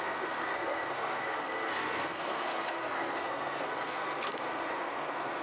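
Steady engine and road noise inside a moving bus, heard from the rear of the cabin by the engine, with a thin steady whine over it and a few faint rattles.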